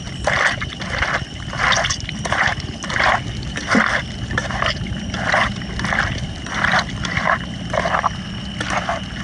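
A hand squelching and mixing wet, seasoned raw meat in a metal pot, a soft squish about twice a second, kneading in the marinade.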